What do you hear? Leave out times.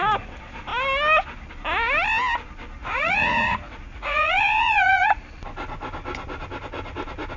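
A newborn Bernese Mountain Dog puppy crying.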